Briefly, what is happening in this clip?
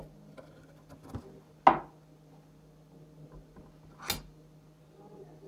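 Cardboard box being handled and opened on a wooden tabletop: a few sharp knocks as it is turned and set down, and cardboard rubbing and scraping as the lid is worked open.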